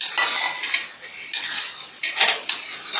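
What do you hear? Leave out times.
A steel plate lid and a perforated steel spoon clinking and clanking against a steel kadai at irregular moments as the lid is lifted off and the soup is stirred, over a steady high hiss.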